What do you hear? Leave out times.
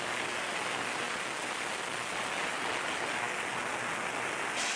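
Benchtop ultrasonic cleaner running with a carburetor in its heated cleaning tank: a steady, even hiss of the ultrasonic cavitation in the solution.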